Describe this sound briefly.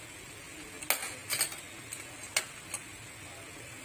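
Several short, sharp clicks and taps as a replacement processor is fitted into a desktop motherboard's CPU socket by hand.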